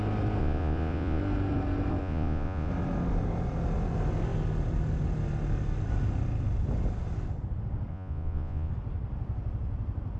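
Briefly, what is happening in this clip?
Yamaha M-Slaz motorbike's 155 cc single-cylinder engine running while riding.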